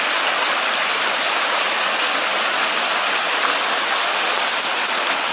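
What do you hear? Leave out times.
Shallow creek running over rocks.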